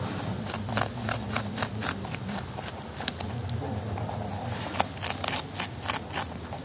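Rabbits crunching raw carrot: quick, sharp bites at about five a second, in two runs with a pause between.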